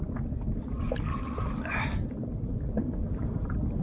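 Choppy sea water lapping and sloshing against an inflatable boat, a steady low wash of noise with a few light knocks.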